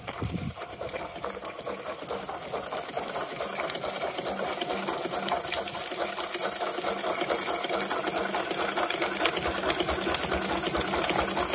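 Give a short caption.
Live-steam 4-inch scale McLaren road locomotive's engine running.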